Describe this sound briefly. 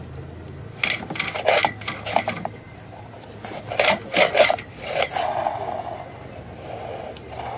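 Sewer inspection camera head with centering guides knocking and scraping against the pipe as it is pushed along.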